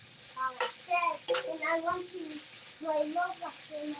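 A child's voice talking quietly in the background over sliced peppers and onions sizzling in a skillet, with a metal spatula clicking and scraping against the pan a few times as they are stirred.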